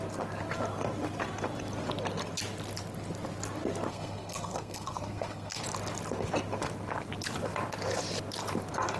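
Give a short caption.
Close-miked chewing and wet mouth clicks of a person eating chicken curry and rice by hand, the clicks scattered irregularly throughout. A faint steady hum runs underneath.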